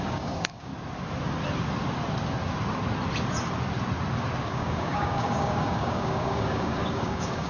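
Steady rumble of road traffic, with a few short high-pitched squeaks and, near the end, a longer wavering high call lasting about a second.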